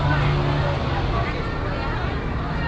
中山市場, Taiping Dist., Taichung City - noisy traditional market
Very noisy traditional market, traffic sound, vendors peddling, Binaural recordings, Sony PCM D100+ Soundman OKM II